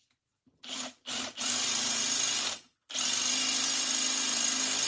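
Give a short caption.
Bosch drill boring a larger hole into the neck of a statue, run in stop-start bursts. After a quiet moment come two short bursts.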